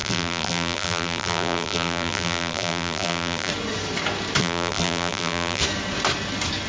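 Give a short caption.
Large kitchen knife chopping down through a stingray's flesh and cartilage onto a thick wooden chopping block.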